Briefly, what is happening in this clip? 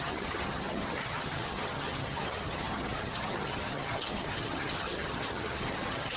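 Steady rain falling, with many small drop ticks.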